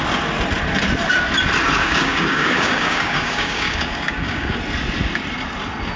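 Steady outdoor ambience with a low rumble, with a few faint clicks and a brief high chirp about a second in.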